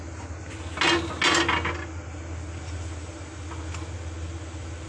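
Two brief clatters of kitchen items, about a second in and half a second apart, over a steady low hum, as burger buns are warmed on a flat iron griddle.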